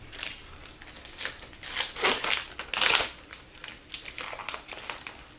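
Foil wrapper of an Upper Deck hockey card pack crinkling as it is torn open and handled, a run of rustles loudest in the middle.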